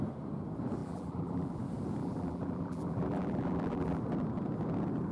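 Wind buffeting the camera microphone: a steady, fairly loud low rumbling noise.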